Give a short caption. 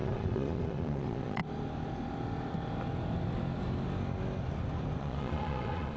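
Motorcycle engine running at road speed, with steady road and wind noise, heard from a bike-mounted camera.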